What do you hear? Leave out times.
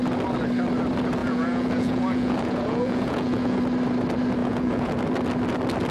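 Motorboat engine running steadily under way, a constant unchanging drone over the rush of water past the hull.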